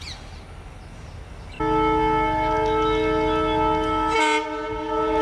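A WDP-4D diesel locomotive sounds its multi-tone horn. The long steady blast starts abruptly about one and a half seconds in, over a low engine rumble, and a brief harsh burst cuts across it about four seconds in. Before the horn, a few birds chirp faintly over the rumble.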